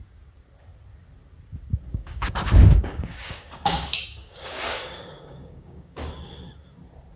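Caulking gun squeezing clear silicone sealant into the seams of a resin-pour mold: a few short noisy squirts and gun noises from about one and a half to four and a half seconds in, with a sharp click near the middle and one more brief burst near the end.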